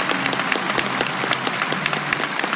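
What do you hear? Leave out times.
Crowd applauding.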